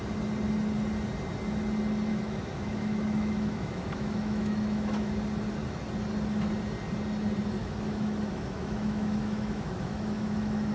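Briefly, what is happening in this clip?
Steady in-flight cockpit noise of a Gulfstream G550 business jet, a constant rush of airflow and engine drone. Under it a low hum pulses on and off in a slow, even rhythm.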